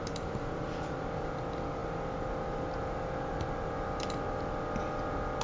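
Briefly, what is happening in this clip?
Computer mouse clicking, about a dozen single clicks at irregular intervals, as edges are picked one by one for a fillet in CAD software. A steady, faint multi-tone hum runs underneath.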